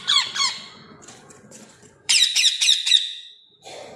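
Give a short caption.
Baby parrot chicks giving begging calls at a spoon of hand-feeding formula.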